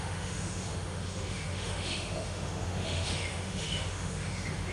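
Small birds chirping in short scattered calls over a steady low hum.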